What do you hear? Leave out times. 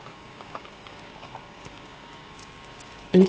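Close-up chewing of a mouthful of croissant pastry: faint, small mouth clicks scattered irregularly.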